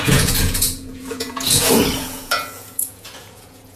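Handling noise as the jet spray's flexible hose and metal bracket are worked into place against a ceramic toilet: two bouts of rustling and scraping, then a couple of light clicks near the end.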